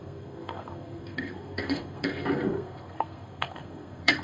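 Light, irregular clicks and knocks, about seven of them, of a spoon against a kadhai and roasted makhana (fox nuts) as the nuts are scooped out of the pan.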